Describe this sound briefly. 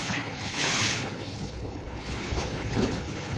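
Movement and handling noise of someone walking through a small bathroom with a handheld phone.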